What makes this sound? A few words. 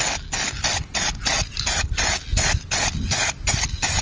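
spray can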